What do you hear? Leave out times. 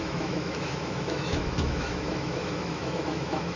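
A pan of spiced gravy simmering on a gas burner makes a steady rushing noise.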